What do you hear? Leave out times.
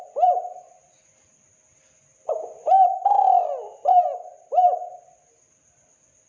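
Spotted dove (tekukur) cooing.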